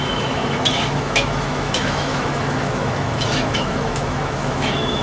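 Mirchi vadas deep-frying in hot oil in a metal kadhai, a steady sizzle, with a slotted metal spoon clicking and scraping against the pan several times as they are turned over.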